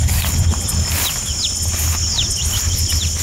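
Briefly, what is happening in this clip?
Chorus of frogs and insects.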